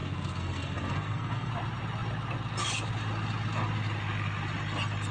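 Komatsu D31P crawler bulldozer's diesel engine running steadily as the machine tracks forward; its note shifts about a second in, and a short hiss sounds about three seconds in.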